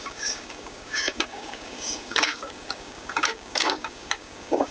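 Irregular light clicks, taps and rustles of a camera being handled and set in place.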